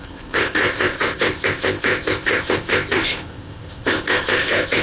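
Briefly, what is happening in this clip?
Small quadruped robot dog (XGO-Lite) walking in place on a hardwood floor.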